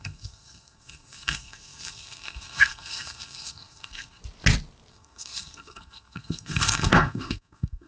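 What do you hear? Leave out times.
Hammer striking a pin punch against the rusty insert of a Zippo lighter on a steel anvil, driving out a pin.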